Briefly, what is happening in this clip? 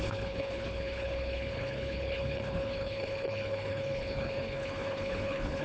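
Large-scale garden model electric train running on outdoor track: a steady motor hum with a constant whine.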